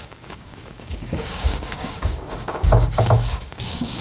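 Fine 1000-grit sandpaper rubbed by hand over a varnished walnut surface: a faint, scratchy rubbing, with a few soft knocks about three seconds in.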